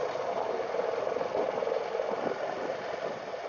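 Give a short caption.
Motorcycle engine running as the bike rides along, with road and wind noise.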